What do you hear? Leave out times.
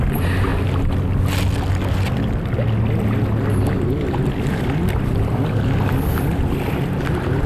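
A motor drones steadily in the background, its hum holding a few steady pitches that shift now and then, with wind noise on the microphone.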